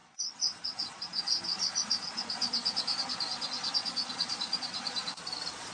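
Laser-cut wooden model steam locomotive driven by a moving treadmill belt: its wooden wheels, rods and gears clatter in fast, even clicks that start suddenly about half a second in. A low treadmill motor hum rises underneath toward the end as the belt speeds up.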